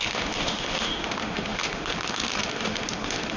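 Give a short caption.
Clear plastic zip-top parts bags crinkling and rustling as hands handle and open them, a dense run of short irregular crackles.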